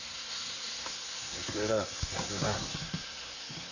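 Black sea bass fillets sizzling steadily as they sear in a frying pan. A short vocal sound from the cook breaks in about one and a half seconds in and is the loudest part.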